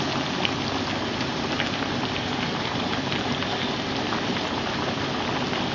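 Cream sauce boiling hard in a non-stick frying pan: a steady bubbling with small scattered pops.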